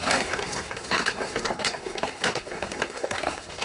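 Loose tropical soil being tipped and worked into a small clear plastic enclosure: irregular scratchy rustling with quick light clicks and pattering.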